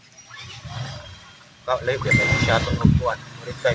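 Near quiet for about two seconds, then a man's voice close to the microphone, with a brief steady high tone in the middle of it.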